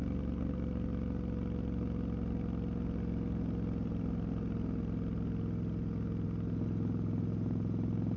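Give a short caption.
Triumph Scrambler 1200 XC's parallel-twin engine and exhaust running steadily under way.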